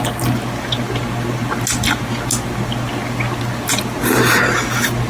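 Close-up mouth sounds of spaghetti being eaten: soft slurping of noodles and chewing, with a few short wet clicks and smacks, the loudest about four seconds in. A faint steady hum sits underneath.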